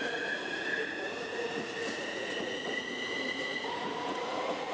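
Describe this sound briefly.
Keikyu New 1000 series electric train pulling away.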